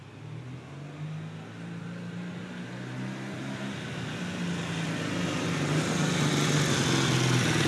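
Honda CB400T motorcycle's parallel-twin engine running as the bike approaches, getting steadily louder over several seconds and drawing alongside near the end, its engine note rising and falling.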